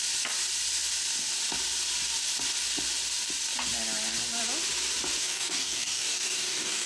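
Chopped onion sizzling in hot oil in an Instant Pot's stainless inner pot on the sauté setting, stirred with a wooden spoon that knocks against the pot every half second to second.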